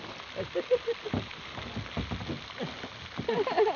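Steady rain-like splashing of a pond fountain's spray, with scrapes and bumps from a plastic kayak being shoved across grass toward the water. A voice sounds briefly about a second in and again near the end.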